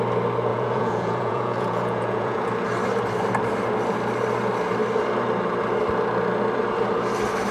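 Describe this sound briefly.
Sunnen honing machine running steadily, its stones grinding inside the bore of a Suzuki TS 125 two-stroke cylinder as the cylinder is stroked in and out over the rotating mandrel.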